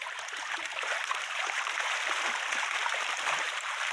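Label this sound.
fish splashing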